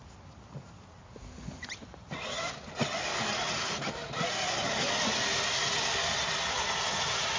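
Battery-powered toy ride-on motorcycle driving: its small electric motor and gears whir steadily with the plastic wheels rolling. The whirr starts about two seconds in and gets louder from about four seconds in.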